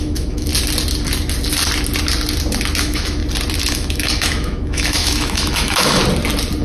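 Foil trading-card pack being handled and opened: a run of soft crinkling and rustling, with one louder burst of crinkling about five and a half seconds in.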